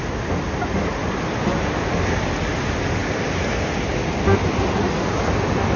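Ocean surf breaking and washing up the beach: a steady rushing noise with a low rumble underneath, and a brief knock about four and a half seconds in.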